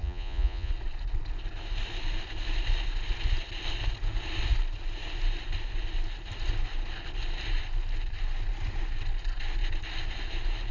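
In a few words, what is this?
mountain bike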